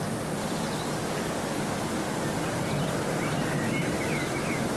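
Steady outdoor background noise with a few faint bird chirps about three to four seconds in and one short high note near the end.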